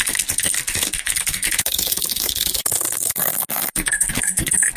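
Fast typing on a computer keyboard: a dense, rapid run of key clicks, thinning slightly about two and a half to three and a half seconds in.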